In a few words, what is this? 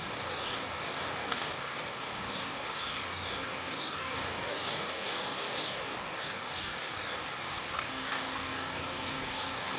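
crane engine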